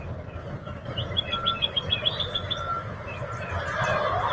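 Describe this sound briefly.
A small bird calling outdoors.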